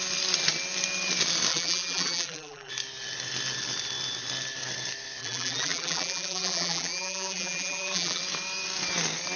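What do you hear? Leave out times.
Makita DUR187LZ 18V cordless brushless line trimmer running, its two-line nylon head whipping through stinging nettles and weeds.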